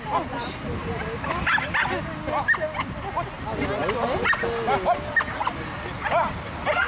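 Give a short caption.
Small dog barking repeatedly in short, sharp barks, about a dozen, at uneven intervals.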